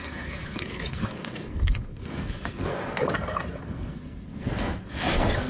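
Handling noises in a plastic fishing kayak: a sharp knock about two seconds in, then rustling and shuffling as the angler moves about with a baitcasting rod and reel.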